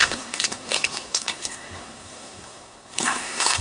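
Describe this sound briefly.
Chopsticks clicking and scraping against a metal mess tin of pasta.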